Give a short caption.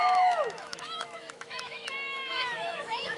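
A group of young girls cheering and whooping, with long shouts that rise and fall in pitch, over scattered clapping.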